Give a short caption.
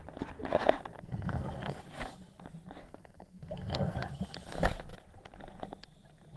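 Scuba diver breathing through a regulator underwater.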